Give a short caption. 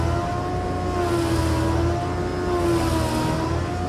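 A 16-inch jointer cutting a roughly 20-inch-wide walnut slab as it is pushed over the cutterhead. The motor's steady hum wavers and sags in pitch as the knives bite.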